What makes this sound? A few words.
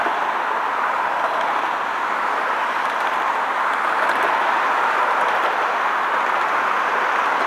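road traffic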